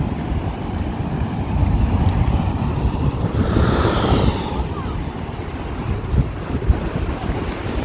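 Sea surf breaking and washing over rocks, swelling to its loudest around the middle, with wind buffeting the microphone. There are a couple of short low thumps near the end.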